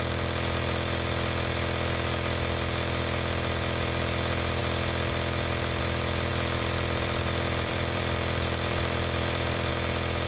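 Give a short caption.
Compressor nebulizer running steadily: an even mechanical hum with a hiss over it.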